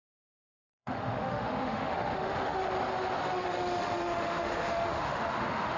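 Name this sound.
truck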